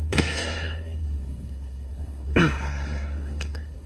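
A person's quiet, breathy sighs, two of them, the second about two and a half seconds in, over a steady low hum. A couple of faint clicks come near the end.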